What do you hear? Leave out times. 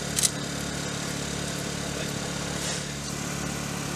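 An engine running steadily at idle, a low, even hum that does not change.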